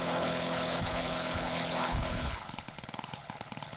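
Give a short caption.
Kolm 65 cc four-stroke engine and propeller of a large-scale RC Demoiselle model running on the ground at varying speed.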